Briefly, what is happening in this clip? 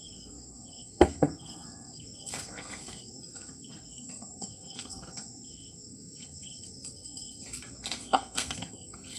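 Crickets chirping steadily.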